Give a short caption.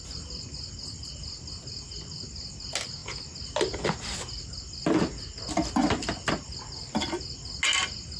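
A steady, high trilling insect chorus, with scattered clicks and knocks of containers, lids and a metal bowl being handled while raw meat is seasoned.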